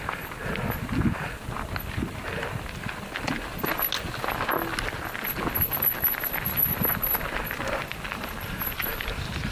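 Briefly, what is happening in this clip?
Mountain bike rolling down a rocky dirt trail: tyres crunching over gravel and stones, with irregular rattles, knocks and a few sharper clacks from the bike over bumps.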